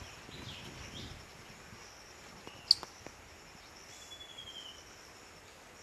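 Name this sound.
kingfisher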